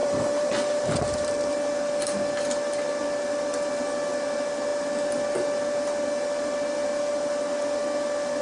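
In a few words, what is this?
welder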